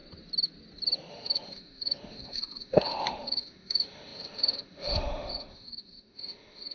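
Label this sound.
cricket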